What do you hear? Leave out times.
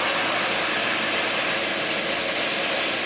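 Twin Otter seaplane's turboprop engine and propeller running steadily, heard from inside the cabin, with a steady high turbine whine over the propeller noise.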